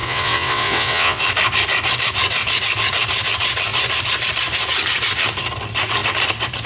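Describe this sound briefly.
Hand sanding the saw-cut edges of a wooden board with a square of 100-grit sandpaper to knock off splinters: fast back-and-forth rasping strokes.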